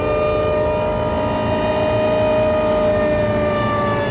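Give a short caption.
Hummingbird helicopter with a Donovan drag-race V8 engine, heard from the cockpit in flight: a loud, steady whine made of several tones.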